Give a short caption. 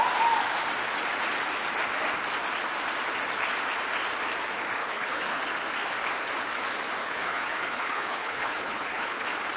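Audience applauding steadily in a standing ovation.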